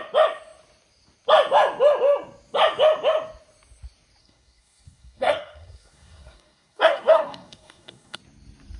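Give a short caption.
A dog barking in short sharp barks, often two to four in quick succession, with pauses between the groups.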